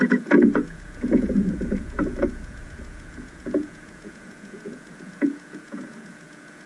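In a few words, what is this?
ROV thruster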